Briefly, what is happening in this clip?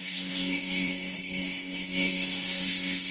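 Bench grinder motor running with a faint, steady hum while the rough edge of a paper shell hemisphere is ground smooth against its spinning wheel.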